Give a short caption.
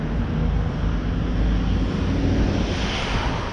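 Street traffic with wind rumbling on the microphone; a vehicle passes close.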